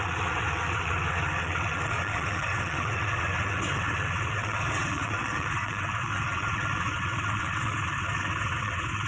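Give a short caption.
Swaraj 735 FE tractor's diesel engine running steadily under load while it pulls a trailer through deep mud.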